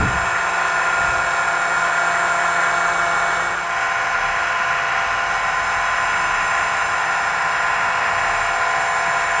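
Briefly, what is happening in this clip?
Electric motors of a radio-controlled scale Hako street sweeper and its spinning side brushes, a steady whine over a hissing brush noise.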